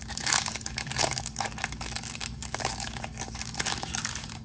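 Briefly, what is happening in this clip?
Foil wrapper of a Pokémon booster pack crinkling and tearing as it is opened, a dense run of crackles.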